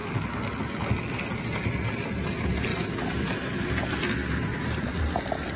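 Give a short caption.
On30-scale Bachmann Spectrum 4-4-0 model steam locomotive running along the track: a steady low rolling rumble from its motor and wheels, with a few light clicks.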